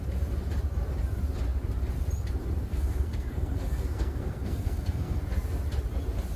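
Disneyland Railroad steam train running along the track, heard from aboard: a steady low rumble of wheels on rails, with a few faint clicks now and then.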